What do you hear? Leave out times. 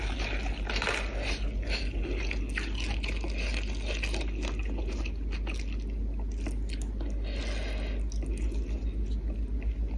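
Close-up eating sounds: chewing, with scattered clicks and brief scrapes as fingers pick fish off a plate, over a steady low hum.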